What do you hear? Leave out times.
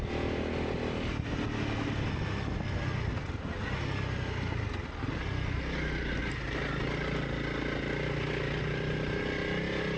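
Motorcycle engine running under way, over a steady low rush.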